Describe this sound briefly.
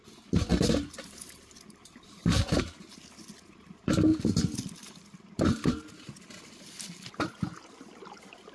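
Potatoes being dug up by hand among the plants.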